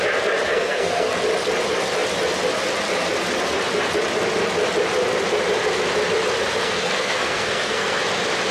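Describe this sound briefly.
O-gauge three-rail model trains rolling past at close range: a steady mechanical rattle of metal wheels on the track and the trains' drive gearing.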